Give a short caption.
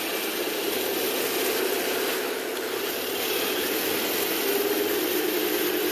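Simulated tank engine sound from the speaker of a 1/16-scale RC tank's sound unit as the model tanks drive, a steady engine drone.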